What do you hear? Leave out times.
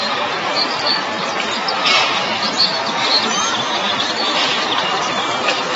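Steady outdoor background noise, with a distant murmur, and scattered short bird chirps over it.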